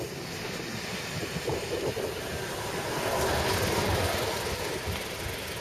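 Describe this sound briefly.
A class 37 diesel locomotive running past at the head of a test train.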